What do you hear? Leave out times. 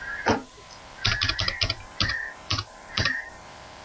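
Computer keyboard keystrokes while editing text: a few separate key presses.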